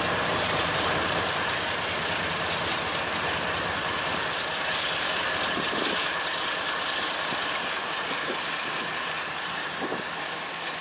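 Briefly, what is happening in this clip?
Norfolk Southern diesel locomotives, an EMD SD70ACe and GE ES44AC units, rolling past close by with engines running and steady wheel and rail noise.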